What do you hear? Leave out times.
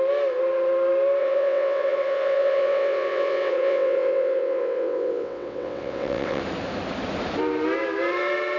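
Geared Shay steam locomotives working a train, with rapid exhaust beats and loud steam hiss.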